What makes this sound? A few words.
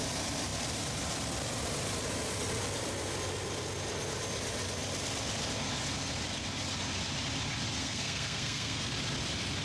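freight train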